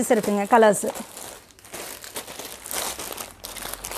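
Clear plastic garment bags crinkling and crackling as plastic-wrapped children's clothes are handled and moved about. A busy run of rustles sets in about a second in and carries on.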